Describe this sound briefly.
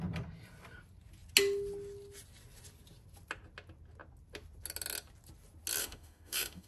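Hand ratchet clicking as small Torx screws are undone.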